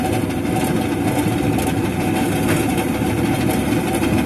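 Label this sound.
reaper engine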